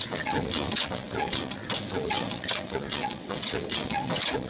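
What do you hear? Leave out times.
Old Ruston horizontal single-cylinder diesel oil engine running steadily, its firing strokes knocking in an even, unbroken rhythm.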